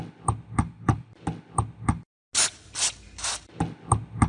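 Rusty internal mechanism of an antique mechanical scale being worked: a run of sharp clicks, about three a second, from the metal and plastic parts, broken midway by three longer scraping rubs.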